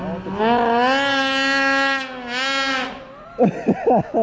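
Mountain snowmobile's engine held at high revs for about two and a half seconds, with a brief let-off near the middle, then dropping away. A few quick warbling sounds follow near the end.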